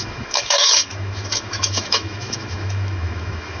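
Sharp metallic clicks and clinks from steel nail-care instruments, the loudest cluster just under a second in, with a few lighter clicks later. A steady low hum runs underneath.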